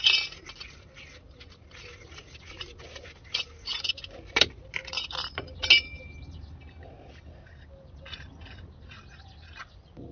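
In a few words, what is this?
metal fittings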